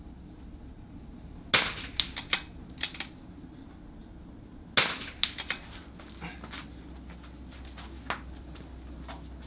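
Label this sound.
rifle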